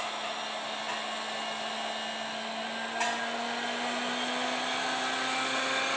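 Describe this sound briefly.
SG668A electric inflator/deflator pump running in deflate mode, sucking the air out of an inflatable pool ring with a steady hum and a rush of air.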